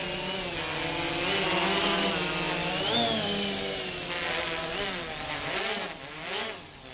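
Mini quadcopter's brushless motors and cut-down 8-inch propellers buzzing in flight. The pitch rises and falls as the throttle changes. It is louder in the first half, then quieter, with the pitch swinging up and down.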